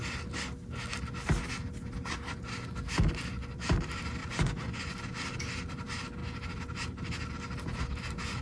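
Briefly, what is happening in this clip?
Small tools scraping and clicking against a tablet's casing and parts during a repair.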